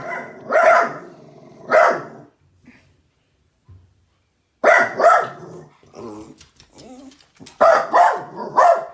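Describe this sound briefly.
Small dog barking repeatedly, in quick runs of two or three barks.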